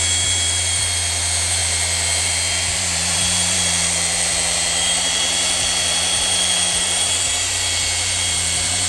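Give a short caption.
Cordless Flex PXE mini polisher with a small 50 mm pad running steadily, a whine with a slight wavering as it is pressed onto a gloss-black alloy wheel spoke. It is polishing out factory sanding scratches in the wheel's finish.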